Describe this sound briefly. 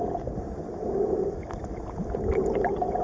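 Underwater sound picked up by a camera held below the surface while swimming.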